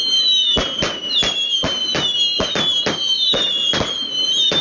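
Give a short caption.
A fireworks barrage firing shot after shot.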